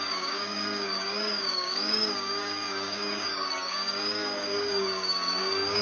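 Electric motor and propeller of a small foam 3D RC airplane hovering in a prop-hang: a steady whine whose pitch rises and falls slightly with constant small throttle corrections.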